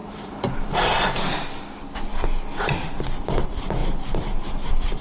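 Steel wool rubbed over a deer skull coated in cured black metal wax, lightly scraping away the excess wax. A scratchy rubbing starts about half a second in, with sharp scratching strokes coming thick and fast through the second half.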